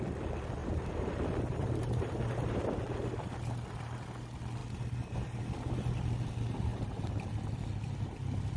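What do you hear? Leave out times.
Motorcycle engine running steadily while riding, with wind rushing over the microphone.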